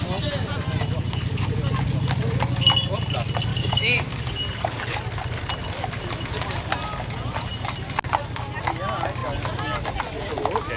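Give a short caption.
Horses' hooves clip-clopping at a walk on a paved road, several animals passing in irregular, overlapping strikes.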